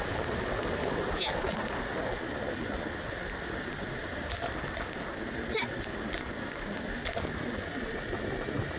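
Wind rushing over the microphone and rolling noise from a moving scooter, with a few sharp clicks or knocks, the loudest about one and a half and five and a half seconds in.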